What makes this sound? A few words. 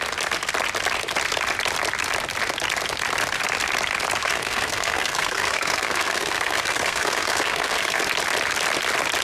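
applause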